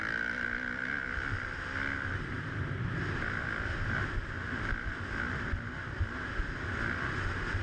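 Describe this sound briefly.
Dirt bike engine running hard around a motocross track, its pitch rising and falling over and over as the throttle opens and closes.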